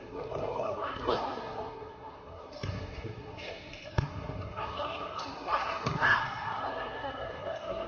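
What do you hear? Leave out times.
Volleyball rally in a large echoing sports hall: the ball is slapped by hands and thuds on the court floor again and again, while players call and shout.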